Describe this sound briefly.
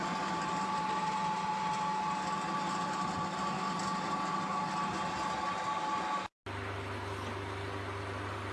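Small flat-die feed pellet mill running steadily as it presses out pellets.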